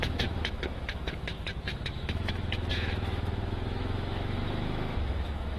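Motorcycle engine running low and steady, with a fast, even ticking, about six ticks a second, that stops about two and a half seconds in.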